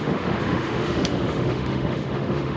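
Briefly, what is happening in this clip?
Road and traffic noise while riding an Inmotion RS electric scooter.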